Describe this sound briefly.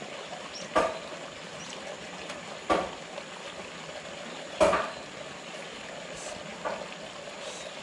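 Steady running-water noise.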